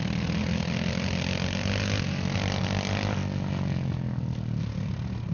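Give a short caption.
Small engines of racing lawn mowers running hard on the track, their pitch rising and falling as they accelerate and pass.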